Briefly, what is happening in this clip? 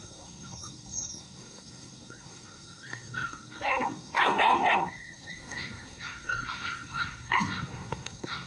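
Young Presa Canario dogs yipping, whining and barking in excitement while playing.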